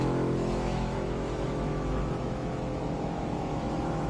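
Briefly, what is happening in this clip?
A motor vehicle's engine running close by.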